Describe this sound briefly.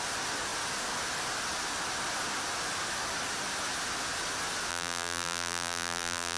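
F-16 jet engine running on a test stand.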